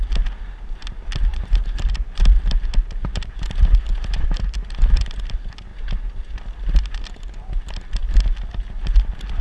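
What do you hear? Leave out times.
Mountain bike ridden fast down a rough dirt trail: tyres on dirt and roots, with the bike rattling and knocking over the bumps and low wind rumble on the microphone.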